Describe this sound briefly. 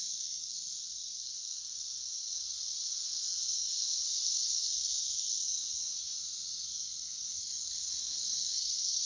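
Brood X periodical cicadas singing in a dense chorus.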